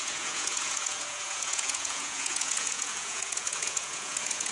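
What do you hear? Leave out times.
N-scale model trains running on the track: a steady high hiss of wheels and motors, with quick irregular clicks as the wheels cross the rail joints.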